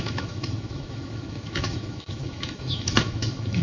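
Computer keyboard keys clicking irregularly as code is typed, over a low steady hum.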